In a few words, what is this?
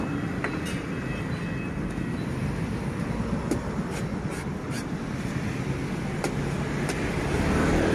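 traffic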